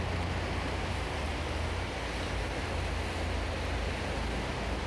同安渡頭, Kinmen County - Small pier
Small pier, Chicken sounds, Sound of the waves
Zoom H2n MS+XY